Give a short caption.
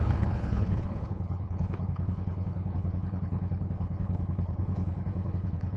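2005 Suzuki DL650 V-Strom's 645 cc V-twin through its stock silencer, heard close to the exhaust.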